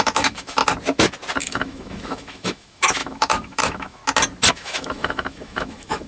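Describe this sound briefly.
Irregular metallic clicking and clinking from hand tools on a steel tube fitted over the gearbox shaft, as a ball bearing is seated in an aluminium gearbox casing. The clicks come in quick clusters with short pauses between them.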